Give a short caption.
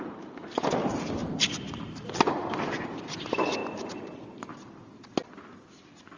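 Tennis rally on an indoor hard court.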